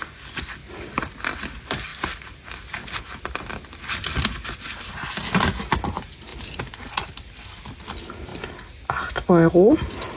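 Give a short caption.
Clear plastic sleeves and zip pockets of a cash binder rustling and crinkling as they are handled, with scattered clicks, a few sharp knocks and coins clinking as money is put away.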